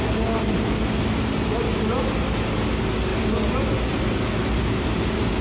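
A loud, steady mechanical drone with a low hum, like machinery or ventilation running in the room, with faint voices talking under it.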